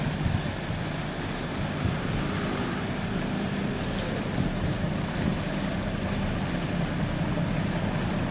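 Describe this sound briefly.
Boat engines running steadily as boats motor past in the harbour, a low hum.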